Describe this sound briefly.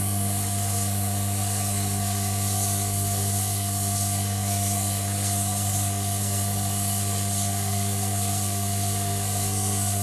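Hot air rework station blowing steadily onto a flash memory chip to melt its solder for removal: an even hiss of air with a steady hum under it.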